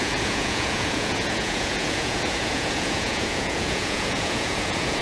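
Water rushing steadily down a concrete spillway and pouring over a step into the churning pool below.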